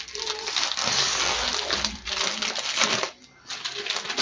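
Plastic courier mailer bag crinkling as it is handled and opened, with a brief pause a little after three seconds in.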